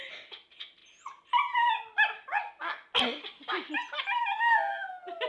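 A dog howling and whining in a run of pitched, sliding yowls, the talking-like howl that her owner hears as 'I love you'. It starts about one and a half seconds in and ends on a long falling howl.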